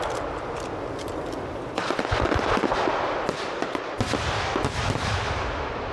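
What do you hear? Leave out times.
Japanese starmine fireworks display.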